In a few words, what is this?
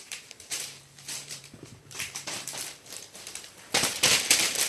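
paper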